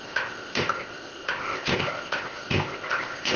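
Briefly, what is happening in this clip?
Yamaha WR250F fork leg being pumped up and down by hand.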